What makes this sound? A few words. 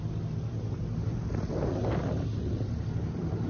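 boat motor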